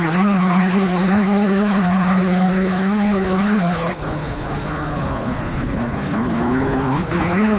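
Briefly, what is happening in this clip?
Yamaha YZ125 two-stroke single-cylinder dirt bike engine, heard from on board, revving hard and falling away again and again as the rider works the throttle around a motocross track, with short off-throttle dips between the pulls.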